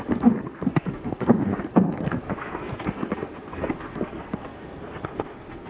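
Horses' hooves knocking unevenly on rocky ground, with scuffling thuds in the first couple of seconds, over the hiss and crackle of an old film soundtrack.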